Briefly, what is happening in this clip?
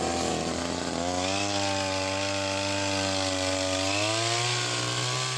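Small engine of a motorized backpack sprayer running at high revs while spraying pesticide on bitter gourd vines.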